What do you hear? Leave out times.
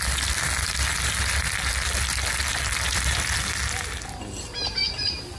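Whole fish sizzling and crackling as it grills over hot embers.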